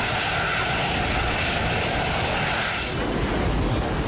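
Gulfstream business jet's rear-mounted turbofan engines running steadily at the runway end, a loud rush with a thin high whine over it. About three seconds in, this cuts off sharply to a more even rushing noise.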